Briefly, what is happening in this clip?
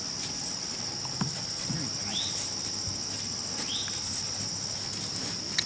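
Crickets chirring steadily in a high, continuous chorus, with scattered soft hoof steps and a few sharp knocks from a horse walking on a sand arena.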